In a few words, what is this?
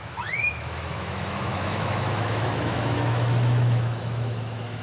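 vehicle engine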